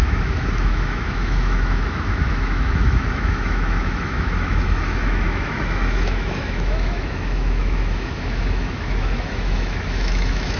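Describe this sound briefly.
Storm wind buffeting the microphone.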